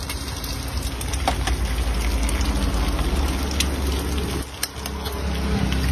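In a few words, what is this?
frying eggs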